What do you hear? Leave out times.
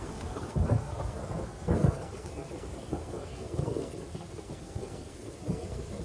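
Thunderstorm: continuous low rumbling thunder with rain.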